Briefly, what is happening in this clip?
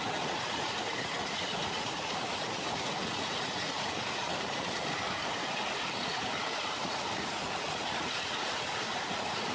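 Passenger train coach running along the track at speed, heard from an open window: a steady noise of wheels on rails and the moving coach, with no pauses.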